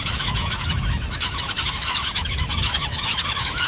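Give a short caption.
A large flock of flamingos calling continuously in a dense honking chatter, with a low rumble swelling and fading a few times.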